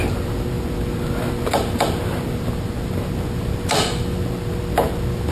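A few sharp, separate metallic clicks from a torque wrench tightening a motorcycle's front brake-line banjo bolt to about 13 foot-pounds. The loudest click comes about three and a half seconds in, with some handling noise near the end.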